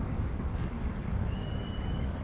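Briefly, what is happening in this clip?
City street traffic noise: a steady rumble of passing cars.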